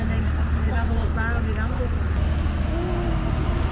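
Voices of passers-by in snatches over a steady low rumble.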